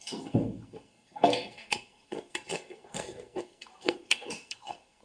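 Close-up crunchy biting and chewing of raw cucumber, a run of short wet crunches with a loud bite about one and a half seconds in.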